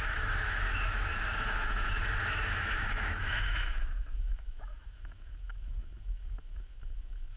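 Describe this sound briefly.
Wind buffeting the microphone of a pole-mounted camera.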